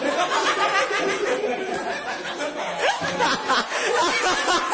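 A group of teenage boys laughing and chattering over one another.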